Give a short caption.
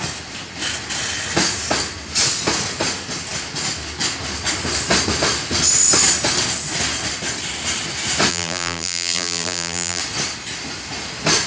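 JR Freight container wagons rolling past at speed, their wheels clacking over rail joints in a continuous rapid rhythm over a rumbling roar, with a few brief high squeals from the wheels.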